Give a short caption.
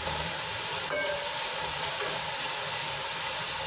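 Thick gram-flour sev sizzling in hot oil in a steel kadai, a steady hiss.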